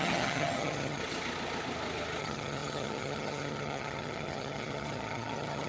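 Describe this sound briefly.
Linde forklift's engine running steadily.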